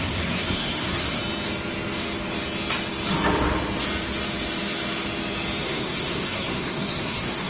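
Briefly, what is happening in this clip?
Continuous metalworking factory noise: machinery running with a steady hum under a rough rasping, sawing-like noise.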